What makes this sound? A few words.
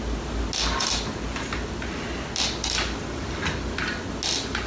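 sit-ups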